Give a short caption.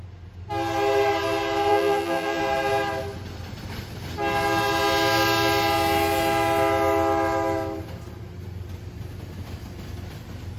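Diesel freight locomotive's air horn blowing four loud blasts, the third shorter than the others, in the pattern of a grade-crossing warning.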